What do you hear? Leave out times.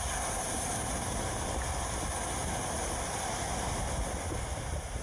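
Ocean surf washing up a sandy beach in a steady rush, with wind rumbling on the microphone.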